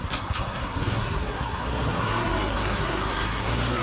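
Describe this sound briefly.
Honda Super Cub C125's single-cylinder four-stroke engine and exhaust running steadily under way.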